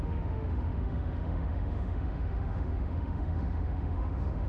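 Diesel semi-truck engines idling: a steady, unbroken low rumble.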